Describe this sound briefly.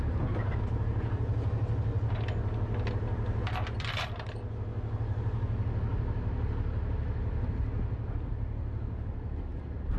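Tow truck engine idling steadily under scattered clicks and metallic jingling of tow chains being handled.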